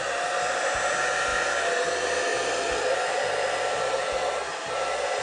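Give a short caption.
Hot Tools hair dryer running on high, a steady rush of air with a whine from its motor and fan.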